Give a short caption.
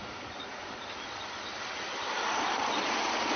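Vehicles driving past on a broken, potholed asphalt road: engine and tyre noise swells as each one passes, including a minibus.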